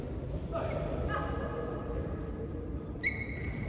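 Court shoes squeaking on the hall floor as the badminton players shift their feet: a few short squeaks about a second in, then a sharper, louder one just after three seconds.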